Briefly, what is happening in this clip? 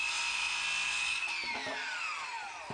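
Ryobi circular saw ripping a long wooden board lengthwise to width, a loud steady high whine of the blade in the cut.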